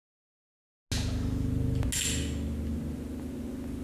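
Silence for about a second, then a steady low hum of room noise, with one sharp click about two seconds in.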